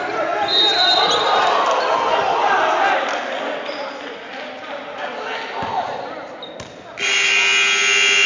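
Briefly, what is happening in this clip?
Gymnasium crowd and players cheering and shouting.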